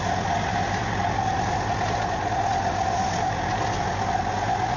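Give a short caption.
Walk-behind power trowel's small gasoline engine running steadily under load as it finishes a concrete slab.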